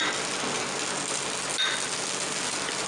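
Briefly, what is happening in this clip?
Dosa batter and freshly poured oil sizzling on a hot tawa, with a few sharp ticks.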